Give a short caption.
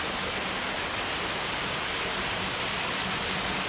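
Cascading water rushing steadily: an even, unbroken roar of water.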